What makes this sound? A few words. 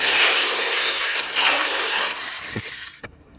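drill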